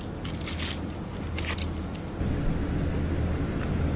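A steady low droning hum that grows louder about two and a half seconds in, with a few soft rustles and clicks in the first two seconds.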